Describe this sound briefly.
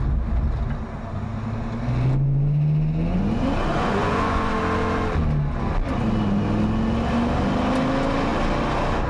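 Ford Triton 6.8L V10 running through a 2.5-inch X-pipe exhaust under hard acceleration.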